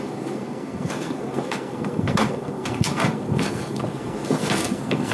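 Irregular light knocks, taps and scuffs, the sharpest knock about two seconds in, from kittens playing among household things and the phone being handled.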